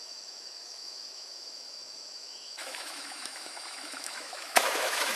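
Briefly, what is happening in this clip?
A steady, high, pulsing insect chorus with a few short chirps.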